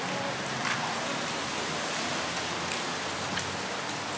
people in the terrasse, walkers in the street, lunch time
Sollefteå, Sweden